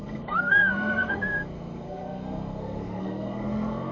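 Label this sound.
car engine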